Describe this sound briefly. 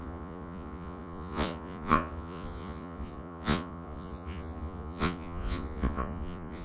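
Thick slime and a layer of soft clay being pulled out of a plastic jar and kneaded together by hand, with irregular sharp sticky pops and clicks as it stretches and tears.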